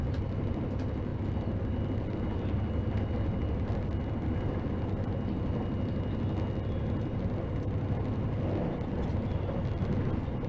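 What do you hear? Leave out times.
Interior running noise of a JR 681 series limited express electric train: a steady rumble with a low hum and a faint, thin high whine.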